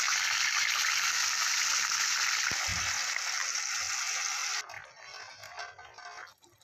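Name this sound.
running water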